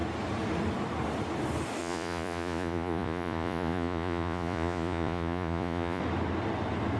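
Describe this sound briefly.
Kyoto Tango Railway KTR8000 diesel railcar train running in alongside the platform: a steady, loud diesel engine and wheel rumble, with short high wheel squeals several times as it goes by.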